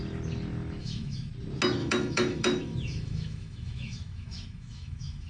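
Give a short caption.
A hammer striking the metal blade-drive parts of a Yanmar AW70V reaper.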